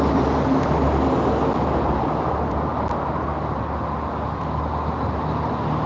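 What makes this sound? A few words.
machine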